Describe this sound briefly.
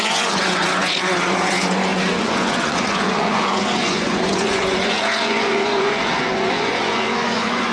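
Race car engines running hard as TC 4000 touring cars pass, several engine notes overlapping and shifting in pitch.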